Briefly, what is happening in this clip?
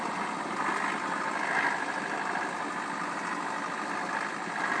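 Tractor engine running steadily as it drives through snow, heard from inside the cab.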